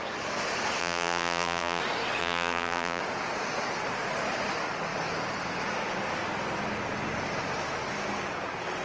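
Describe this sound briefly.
City street traffic.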